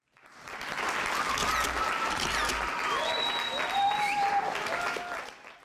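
Audience applauding, with a few voices calling out over the clapping; it fades in at the start and fades out just before the end.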